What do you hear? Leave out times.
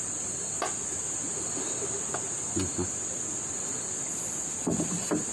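A steady high-pitched drone of insects.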